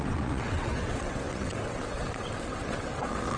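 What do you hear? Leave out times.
Motor vehicle engines idling and running.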